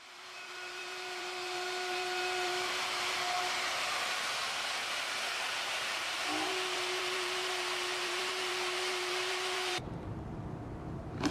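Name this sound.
router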